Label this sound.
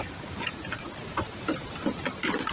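crayfish trap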